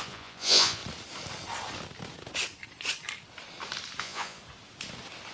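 Footsteps and light handling knocks as a person moves about and picks up an aerosol spray-paint can, with a short breathy hiss about half a second in.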